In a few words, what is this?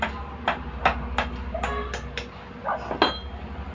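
hammer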